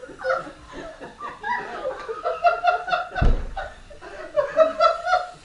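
People laughing, two runs of quick repeated laughs, with one loud thump about three and a half seconds in.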